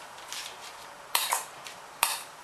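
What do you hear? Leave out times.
Stainless steel mixing bowls and a knife clinking and knocking against each other on a kitchen counter: about five sharp knocks, with soft rustling between.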